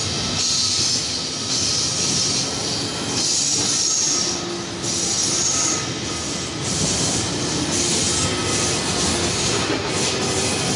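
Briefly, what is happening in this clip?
Deutsche Bahn ICE 4 high-speed train rolling slowly past at close range, with a steady electric hum.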